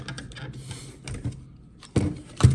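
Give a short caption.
Irregular small clicks and taps as a hex driver turns screws through the corners of a small cooling fan into a plastic 3D-printed printhead mount, with hands handling the plastic parts.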